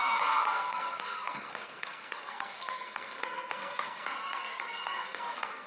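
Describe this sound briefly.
Audience applauding, with cheering voices over the clapping.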